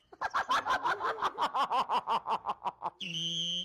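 A man mimicking a football referee with his voice: a fast run of short repeated vocal sounds for about three seconds, then a held, whistle-like note near the end that imitates a referee's whistle blast.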